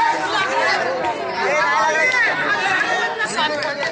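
Many voices chattering and shouting over one another: a crowd of spectators and players calling out during play, with no single voice standing out.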